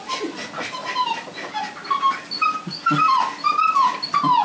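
A Brittany spaniel screaming off to the side: a run of short, high-pitched whining cries, each falling in pitch, coming faster and louder in the second half.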